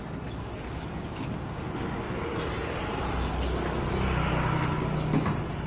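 Street traffic: a motor vehicle's engine passing, growing louder toward a peak about four to five seconds in and then easing off, with a short knock just after.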